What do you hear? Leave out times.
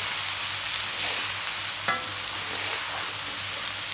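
Minced garlic dropping into hot oil in a wok and frying with a loud sizzle that gradually dies down as the garlic cooks toward golden.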